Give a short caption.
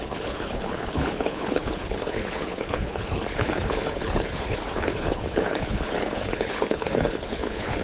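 Mountain bike riding rough singletrack: a steady dense crackle of the knobby tyres crunching over the trail surface, mixed with small knocks and rattles from the bike.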